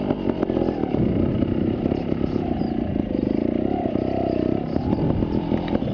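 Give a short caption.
Trials motorcycle engine close to the microphone, revving up and down repeatedly as the throttle is worked over steep mounds and banks.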